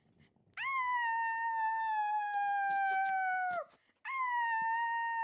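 Dog howling: two long, steady howls, the first starting about half a second in and sinking slightly in pitch before it breaks off, the second starting just after and held level.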